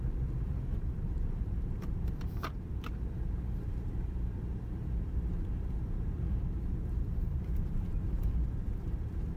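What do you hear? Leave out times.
Car on the move: a steady low rumble of road and engine noise.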